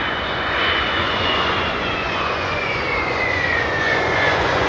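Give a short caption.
Boeing 777-200 airliner's jet engines on landing. A high whine slides down in pitch as the plane comes in and passes.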